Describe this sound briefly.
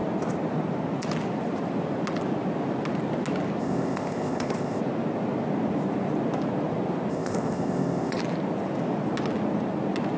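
Basketball thudding on the hard rooftop court and striking the rim and backboard, sharp knocks at irregular intervals over a steady low city rumble.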